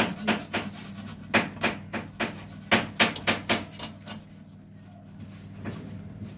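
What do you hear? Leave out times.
Onion being grated by hand on a flat stainless-steel grater.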